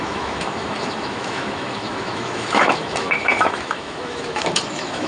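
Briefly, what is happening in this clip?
Outdoor ambience with faint bird chirps.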